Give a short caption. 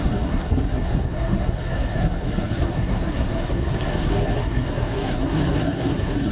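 Twin-hull ski boat under way.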